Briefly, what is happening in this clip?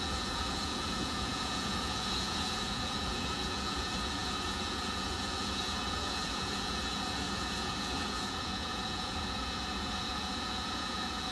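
Steam train pulling out of the station, its coaches rolling past on the rails: a steady rumble and hiss that hardly fades as the train draws away.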